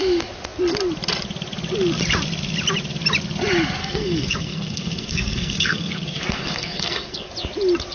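Male sharp-tailed grouse displaying on a lek: many short, low, falling coos mixed with higher, quick downward-sweeping calls. Under them runs a steady, rapid rattle from the dancing birds' stamping feet and rattling tail feathers, which stops about seven seconds in.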